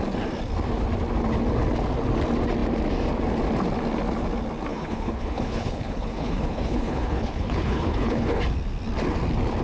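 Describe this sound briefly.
Mountain bike riding a gravel trail: wind buffeting the camera microphone and the tyres rumbling and rattling over the gravel.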